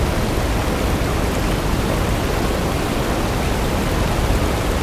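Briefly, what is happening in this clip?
Steady waterfall noise: an even rushing hiss spread from deep to very high, unchanging in level.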